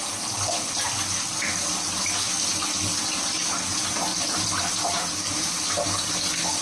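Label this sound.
water tap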